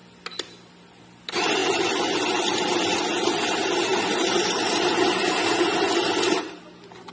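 Barista Brothers electric coffee grinder grinding beans into a portafilter: two short clicks from the control buttons, then the motor runs steadily for about five seconds and stops near the end.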